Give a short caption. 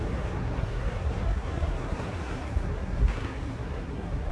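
Wind buffeting the microphone over the steady wash of surf and water.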